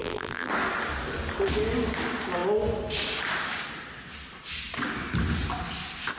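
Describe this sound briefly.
Table tennis ball clicking against bats and the table during rallies, with voices talking in the background.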